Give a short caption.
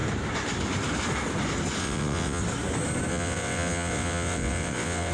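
A 381 mm gauge Krauss Liliput steam locomotive approaching and passing with its train, blowing its steam whistle several times.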